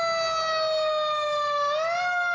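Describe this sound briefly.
Fire truck sirens in a passing parade.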